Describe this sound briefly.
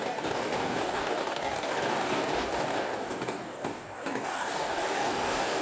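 Stadium crowd in the stands, loud and distorted on a phone microphone.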